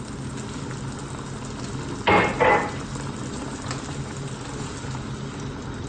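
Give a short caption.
Stew simmering in an enamelled cast-iron braiser, a low steady bubbling.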